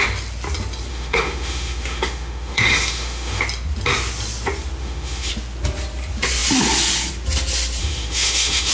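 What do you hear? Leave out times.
Wooden rolling pin rolling out shortbread dough on a floured pastry mat.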